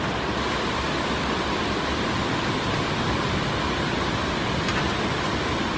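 Aluminium melting furnace running with a steady, even rushing noise while a bale of scrap cans burns down into the molten metal. A light knock about four and a half seconds in.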